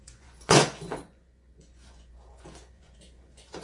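Handling noise from a nylon fanny pack and its strap: a short, loud scrape about three-quarters of a second in and a smaller one just after, then faint rustling.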